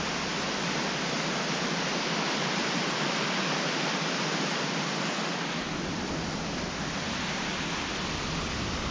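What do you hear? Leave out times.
Steady rush of a creek's water tumbling over rocks in a canyon below, an even hiss that does not let up.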